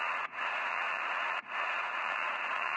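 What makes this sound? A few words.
radio static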